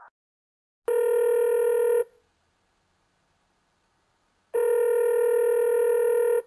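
Mobile phone ringing: two long, steady, buzzy rings, the first about a second long and the second about two seconds long, with a pause of about two and a half seconds between them.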